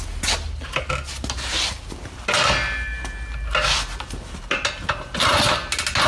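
Scattered knocks, scrapes and rubbing from hands working around the mini bike and camera, with no engine running. The loudest is a sharp knock about two and a half seconds in, followed by a brief metallic ring, and more clatter comes near the end.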